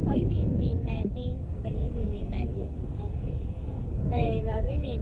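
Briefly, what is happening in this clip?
Wind rushing over a camera microphone in flight under a tandem paraglider.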